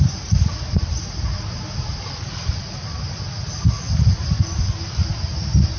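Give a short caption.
Steady high-pitched insect chirring from the forest, with irregular low thumps and rumbles and a few faint clicks.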